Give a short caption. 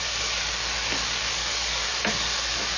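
Diced zucchini, onion and bell pepper sizzling in hot oil in a frying pan, a steady hiss.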